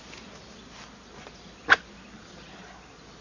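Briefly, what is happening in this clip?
Honeybees buzzing around the hive entrance, a steady low hum.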